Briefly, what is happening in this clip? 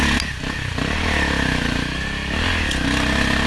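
Enduro dirt bike engine rising and falling in pitch as the throttle is worked over rough trail, with clattering from the bike over the ground.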